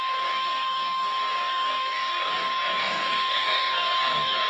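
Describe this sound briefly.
NOAA Weather Radio Emergency Alert System signal played through a handheld weather radio's speaker over steady static hiss.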